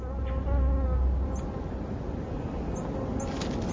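An insect buzzing at a steady pitch, fading out over the first two seconds, over an even outdoor hiss. Short high chirps come every second or so.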